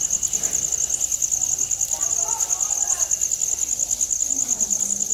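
Crickets chirping in a steady, fast pulsing trill.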